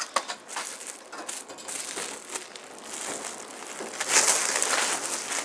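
Aluminium foil and plastic cling wrap crinkling and crackling as they are peeled off a hand, loudest at the start and again about four seconds in, then dying away.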